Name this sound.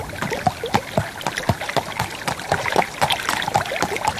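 hoofsteps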